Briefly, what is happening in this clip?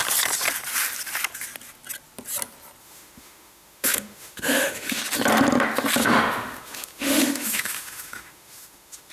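Handling noises at a workbench: double-sided foam tape strips and a wooden ruler being handled and a wooden block shifted on the table.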